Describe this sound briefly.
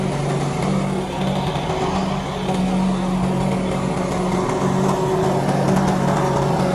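Lawn mower engine running steadily.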